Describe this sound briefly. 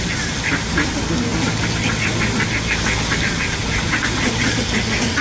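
Mallard ducks quacking in many short, quick calls, over a steady low hum.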